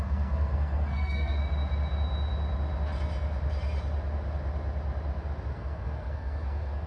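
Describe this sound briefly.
CSX GE Evolution-series diesel-electric locomotives running light at low speed: a loud, steady low engine rumble. Occasional sharp clicks and a few brief high squeals come through over it.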